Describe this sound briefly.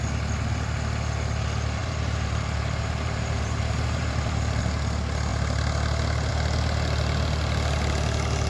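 New Holland Ghazi 65 hp tractor's diesel engine running steadily under load while pulling a laser land leveller across the field.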